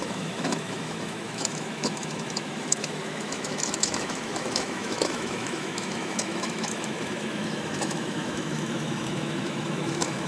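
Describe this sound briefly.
Underwater sound inside a wire crab pot full of crabs: a steady low hum with frequent sharp clicks and taps as the crabs' shells and legs knock and scrape against the camera housing and the wire mesh.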